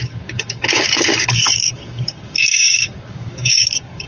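Small hard plastic cube toy packages clicking and rattling against each other as a hand sorts through them in a store bin, in about three bursts.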